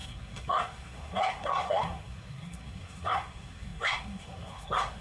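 A dog giving about seven short barks, three of them in quick succession between one and two seconds in.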